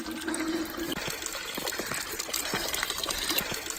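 Water from a fountain spout running into a plastic water bottle as it is filled, with a steady tone through the first second, then splashing and trickling into the fountain trough.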